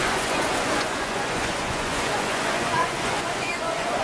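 Heavy rain pouring down steadily in a loud, even hiss, heard from under a tent canopy, with faint voices.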